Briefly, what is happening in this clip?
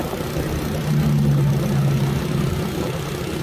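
Small underbone motorcycles riding in a group: a steady mix of engine sound and rushing road and wind noise.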